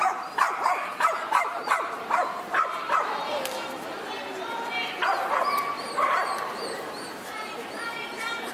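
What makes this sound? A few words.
dog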